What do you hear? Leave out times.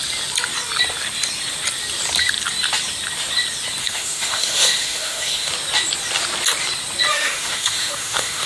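Close-up eating sounds: chewing, lip smacks and noodle slurps, with a metal spoon and fork clicking and scraping on a plate, many short sharp clicks throughout.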